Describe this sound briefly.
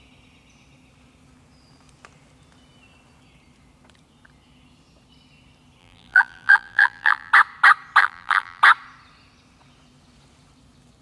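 Wild turkey calls.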